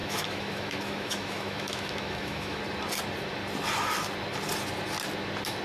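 Silicone spatula spreading and scraping thick cake batter in parchment-lined metal loaf pans: scattered small taps and clicks, a soft scraping rustle about four seconds in, and the sharpest click about five and a half seconds in, over a low steady hum.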